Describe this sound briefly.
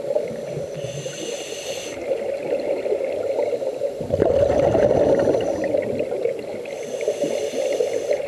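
Scuba breathing heard underwater.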